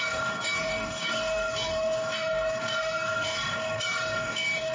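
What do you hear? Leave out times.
Norfolk & Western 611, a Class J 4-8-4 steam locomotive, standing with its air pumps beating in a steady rhythm over a constant whine and hiss.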